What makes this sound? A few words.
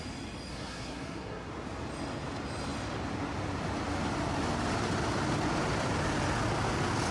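diesel locomotive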